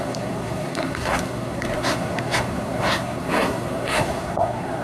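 Blue heeler mix puppy tugging and mouthing a braided rope toy: irregular short scratchy rustles and snuffles a few times a second, with a sharp click about four seconds in.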